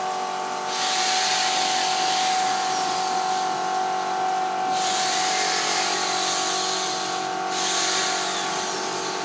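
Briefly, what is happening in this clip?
A steady mechanical hum made of several held tones.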